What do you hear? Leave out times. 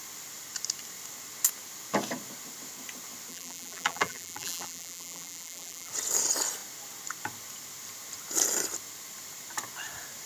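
A person eating thick bánh canh noodle soup with chopsticks.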